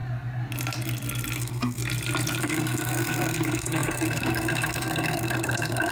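Water being poured in a thin stream from a plastic jug into a narrow-necked plastic bottle, a splashing, gurgling fill that starts under a second in and keeps going. A steady low hum runs underneath.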